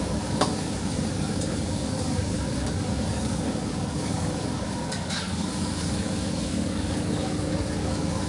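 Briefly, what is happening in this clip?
Chicken sizzling on a charcoal grill: a steady hiss over a low hum, with a few light clicks.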